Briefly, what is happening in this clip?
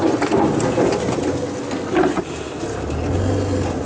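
Game-drive vehicle pushing slowly through thick bush.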